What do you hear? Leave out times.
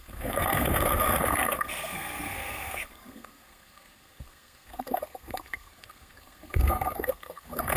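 Scuba diver's exhaled breath bubbling out of the regulator, heard underwater.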